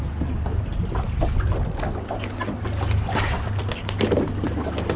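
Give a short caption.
Steady low rumble of an idling boat engine, with scattered knocks and rattles as a small fish is handled and unhooked on the deck.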